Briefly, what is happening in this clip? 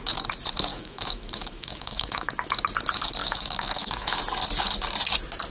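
Long fingernails rapidly tapping and scratching on a camera lens in a dense, irregular patter of crisp clicks and scrapes.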